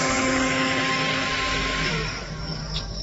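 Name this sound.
RC boat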